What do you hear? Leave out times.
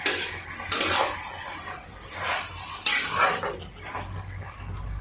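Metal spatula stirring and scraping bathua greens and potato pieces around a metal kadhai: irregular scrapes with a few sharper clinks of the spatula against the pan.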